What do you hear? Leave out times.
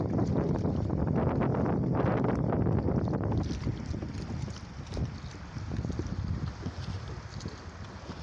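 Strong wind buffeting the microphone in gusts, over a small rowboat being rowed by oars through choppy water.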